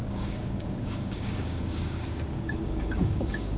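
Car running at low speed, a steady low engine and road rumble. From about two and a half seconds in, a faint run of evenly spaced high ticks alternates slightly in pitch, a little more than two a second.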